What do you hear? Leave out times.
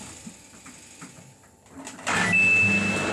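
Samsung WF80F5E0W4W front-loading washing machine spinning at about 460 rpm with a badly unbalanced load, loud and knocking as the cabinet jumps.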